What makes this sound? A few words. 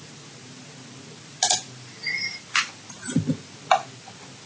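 computer mouse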